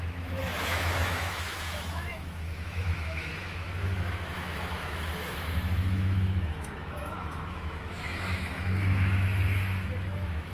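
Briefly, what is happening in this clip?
A steady low motor drone runs throughout.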